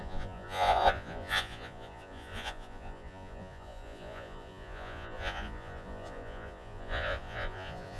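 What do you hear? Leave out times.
Underwater sound through a camera housing.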